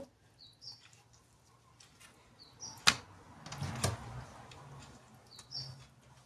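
Knife clicking and scraping on a wooden cutting board while raw chicken is cut, with one sharp knock a little past two and a half seconds in. A small bird chirps in the background, a quick two-note call heard three times.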